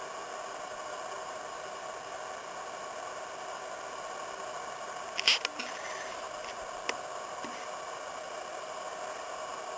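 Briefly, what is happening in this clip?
Steady hiss of the camera's own recording noise, with no voices.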